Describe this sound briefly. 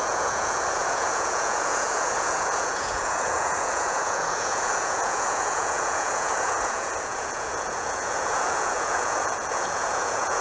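Gas soldering iron's burner flame hissing steadily while it heats the copper bit soldering a copper gutter seam.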